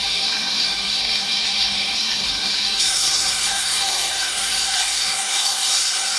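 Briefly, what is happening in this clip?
Sliding-table panel saw running, its blade cutting through a sheet of plywood. A steady whine.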